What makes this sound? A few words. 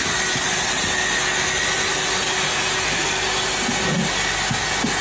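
plaster sprayer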